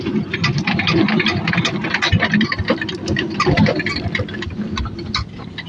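Nylon fishing net being hauled in by hand: a fast, irregular run of light clicks and ticks, thinning out near the end.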